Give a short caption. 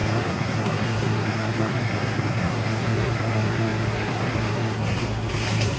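An engine idling steadily with a low, even hum.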